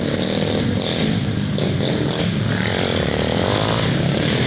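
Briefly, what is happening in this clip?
Several sport quad engines racing on a dirt oval, revving up and easing off over and over, so the engine note keeps rising and falling as they pass.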